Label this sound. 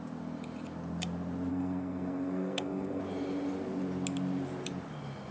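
plastic parts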